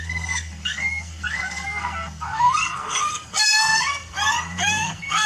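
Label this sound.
puppy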